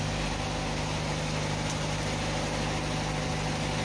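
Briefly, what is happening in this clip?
Engine of a sand-pumping (drager) machine running steadily with a low hum, over the rush and splash of water slurry from the pump hoses as sand is washed out of a barge's hold.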